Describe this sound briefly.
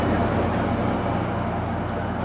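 EMD F40PH-3C diesel locomotive going by and moving away.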